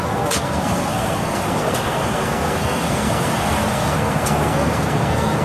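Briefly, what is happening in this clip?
Scania K360IB coach under way, heard from inside the cab.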